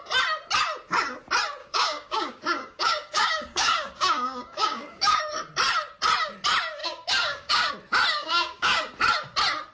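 Husky puppy barking over and over in short, high barks, about three a second, without letting up.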